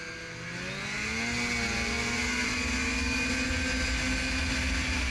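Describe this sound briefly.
Snowmobile engine running at trail speed, heard from the sled itself.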